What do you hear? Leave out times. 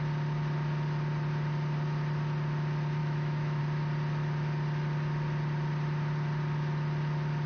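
Belt-driven circular sawmill running steadily with its head saw spinning free, not in the cut: the power unit and drive hold one even, unchanging drone.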